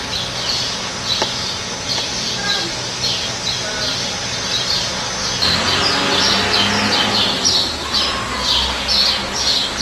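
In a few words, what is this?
bird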